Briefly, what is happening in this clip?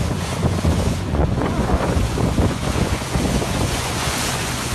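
Wind buffeting the microphone and water rushing past the hull of a fast-moving inflatable motorboat, with the engine's steady low hum underneath.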